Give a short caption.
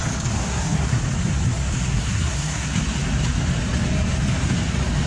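Steady low rumble of a moving vehicle's engine and road noise, heard from inside the cabin.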